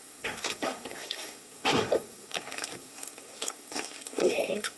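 Purple slime being stretched and kneaded by hand, giving a scatter of soft sticky clicks and squelches, loudest about two seconds in and again near the end.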